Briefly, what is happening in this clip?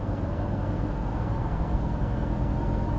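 Isuzu Erga Hybrid city bus heard from inside the cabin while driving: the diesel-hybrid drivetrain drones steadily over road noise, its pitch stepping up and down several times as it accelerates and eases off.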